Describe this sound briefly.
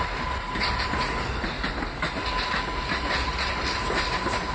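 R143 subway train pulling out and rolling slowly over switches.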